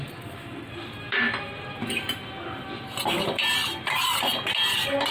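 A metal spoon stirring milky masala chai in a stainless steel pot, scraping and clinking against the sides in quick repeated strokes. The strokes come mostly in the second half.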